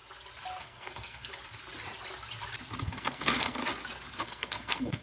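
Water sloshing and splashing as a hand net is swept through a tank of live shrimp. About three and a half seconds in comes a louder run of splashes and sharp clicks and drips as the netted shrimp are tipped into a plastic basket.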